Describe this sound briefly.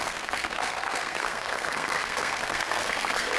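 Studio audience applauding, a steady even clapping.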